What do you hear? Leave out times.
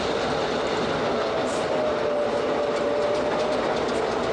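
MaK V65 diesel locomotive running steadily at idle.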